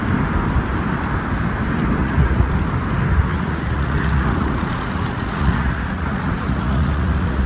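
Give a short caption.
Steady rush of flowing river water, with road traffic running over the bridge.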